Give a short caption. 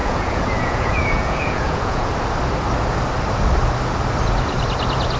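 Open-air river ambience: a steady low background noise with scattered short bird chirps, and a few faint clicks.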